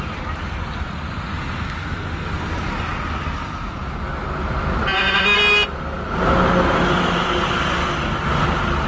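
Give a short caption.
Steady engine and road rumble inside a moving vehicle's cab.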